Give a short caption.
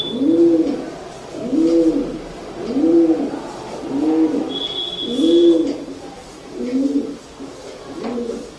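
A pigeon cooing.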